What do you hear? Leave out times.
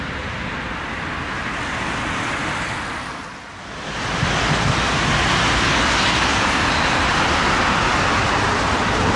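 Tram running along the track: a steady rushing noise of wheels on rail and running gear.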